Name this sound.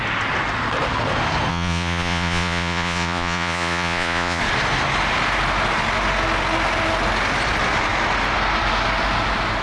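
jet airliner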